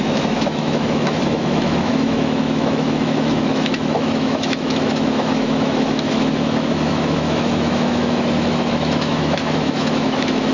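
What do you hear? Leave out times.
Mercedes-Benz Actros SLT heavy-haulage truck driving along a gravel forest track, heard from inside the cab: a steady diesel engine drone under an even wash of rolling and cab noise, with a few small knocks.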